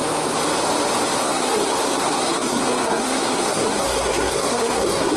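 Stanley SXVC50XTDE wet and dry vacuum cleaner running with a steady rushing noise and a hum that drops in pitch near the end.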